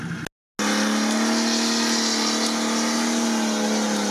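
Off-road truck climbing out of a creek bed on its winch: a steady, pitched mechanical drone that comes in after a brief gap about half a second in and dips slightly in pitch midway.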